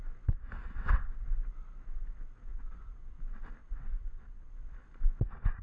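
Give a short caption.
Sharp pocks of a tennis ball on a racket and the hard court.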